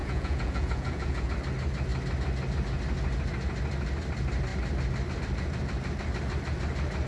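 Vintage tractor engines running steadily at low revs, with a low, even beat.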